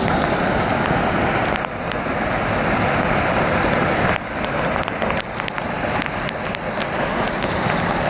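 Small waterfall pouring into a rock pool: a steady rush of falling and splashing water, with scattered sharp ticks through it.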